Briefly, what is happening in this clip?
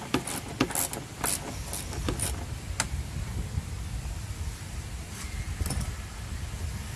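Ratchet wrench clicking in irregular runs of short sharp ticks while loosening a fuel-tank mounting bolt, with a low steady rumble underneath.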